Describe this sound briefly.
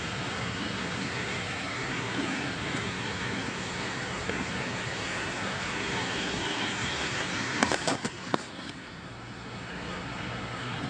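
Steady rushing background noise.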